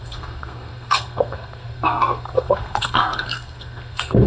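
Soft mouth noises of sipping and swallowing ice water: scattered small clicks and wet gulps, with a dull knock near the end.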